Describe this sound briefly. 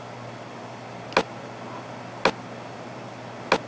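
Computer mouse clicking: about twenty short, sharp clicks at irregular intervals, some in quick pairs like double-clicks, over a faint steady low hum.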